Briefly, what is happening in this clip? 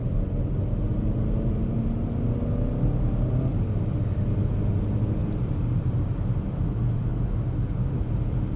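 Cabin sound of a 2024 Volvo XC40 B3 driving on a wet road: a steady low engine and road rumble with tyre noise.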